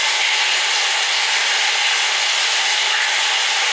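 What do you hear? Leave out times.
Steady rushing background noise, like a fan or air conditioner running, with a few faint crunches of cornstarch chunks being chewed.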